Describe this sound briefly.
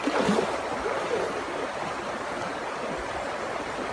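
Steady rushing of a shallow river's flowing water.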